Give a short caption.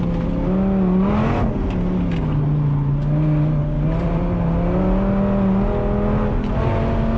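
Dodge Viper's V10 engine heard from inside the cabin, its pitch rising and falling repeatedly as the driver works the throttle on an autocross run.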